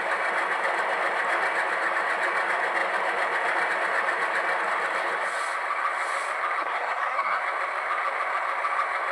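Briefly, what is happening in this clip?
Simulated ALCO diesel engine sound from an HO-scale Bowser C-628 model's LokSound decoder, played through its small fitted high-bass speaker.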